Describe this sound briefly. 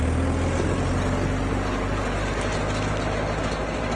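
Hanomag farm tractor's diesel engine running as the tractor drives off over gravel.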